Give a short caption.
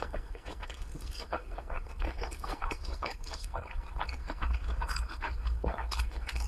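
Close-miked biting and chewing of rice-paper rolls stuffed with spicy noodles, shrimp and greens: a dense run of crunches and wet mouth clicks.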